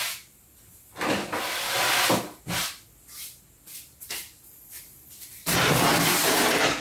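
Bursts of rubbing and scraping as things are handled, the longest and loudest about five and a half seconds in as a large plastic-wrapped cardboard shipping box is slid and set down on the floor.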